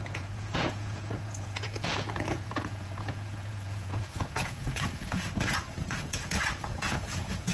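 Sliced mushrooms being stirred in a non-stick pan with a plastic spatula: irregular light clicks and scrapes from about halfway on. A steady low hum stops about four seconds in.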